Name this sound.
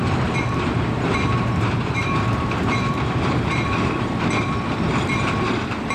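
train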